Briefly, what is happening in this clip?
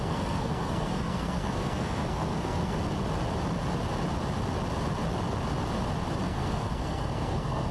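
Steady rush of wind over a roof-mounted action camera at track speed, with the muffled running of the Renault Clio 182's 2.0-litre four-cylinder engine and tyre and road noise underneath.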